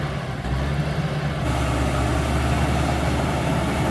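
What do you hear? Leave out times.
CAT D5K XL crawler dozer's diesel engine running steadily under load as the blade pushes loose soil. Short sharp metallic squeaks and clanks from the tracks and undercarriage come in a few clusters.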